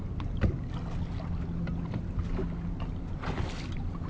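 Boat's electric trolling motor giving a steady low hum, with a few light clicks and a brief rush of wind near the end.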